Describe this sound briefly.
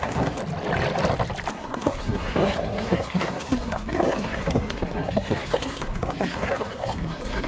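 Kayak paddle strokes: the blades dipping and pulling through the water, with water trickling and splashing off the paddle and along the hull.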